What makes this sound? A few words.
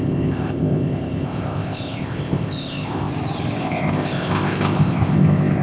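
vehicle engine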